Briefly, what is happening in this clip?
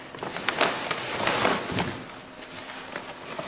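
Peel ply and vacuum-bag film being ripped and pulled off a freshly cured carbon fiber and epoxy lamination.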